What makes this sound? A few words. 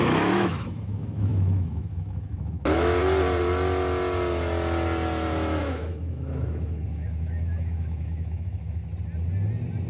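car engine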